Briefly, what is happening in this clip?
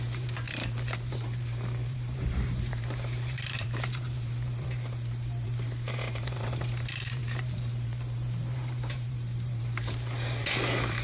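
Occasional short clicks and scrapes of metal hand tools as a camshaft phaser bolt is turned a further 180 degrees with a breaker bar, over a steady low hum.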